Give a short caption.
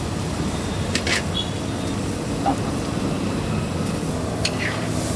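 A metal spatula scraping and clinking against a huge wok as goat meat is stir-fried, a handful of short, irregular strokes over a steady background noise.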